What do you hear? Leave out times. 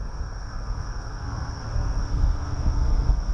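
Distant electric RC plane, a Parkzone P-51D Mustang with a brushless motor, humming steadily through its propeller and growing louder as it flies. Wind buffets the microphone with a heavy rumble.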